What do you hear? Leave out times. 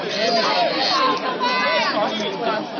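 Several voices talking and calling out at once, overlapping and indistinct, with no single voice clear.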